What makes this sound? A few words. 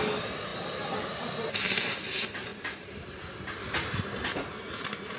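gas torch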